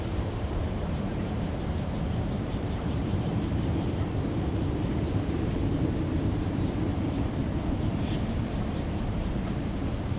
都蘭村, Donghe Township - Small village
Small village, the sound of aircraft, The weather is very hot
Zoom H2n MS +XY
都蘭林場 Donghe Township, Taitung County, Taiwan, September 2014